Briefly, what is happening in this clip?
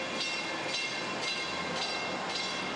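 Traffic crossing a steel bascule bridge deck: a steady rolling noise from tyres on the steel, with a faint whine and a regular clatter running through it.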